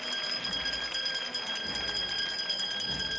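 A metal bell rung rapidly and without a break, its high ringing tones held steady. It stops right at the end.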